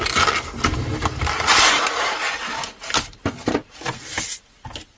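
Cardboard box and clear plastic packaging tray being handled: a scraping slide lasting about a second, then a few light clicks and taps of plastic.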